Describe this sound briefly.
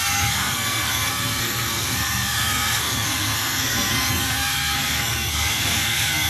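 Nova electric beard trimmer buzzing steadily as it cuts stubble along the jaw and neck.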